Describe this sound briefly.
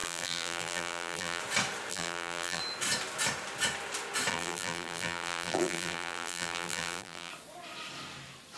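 Food sizzling and crackling in a hot wok.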